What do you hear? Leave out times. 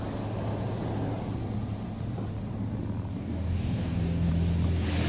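WashWorld RAZOR touch-free car wash machinery heard from inside the car's cabin: a steady low hum from the gantry's pumps and motors.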